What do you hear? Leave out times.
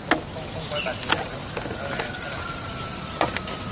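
Hammer strikes on wooden planks.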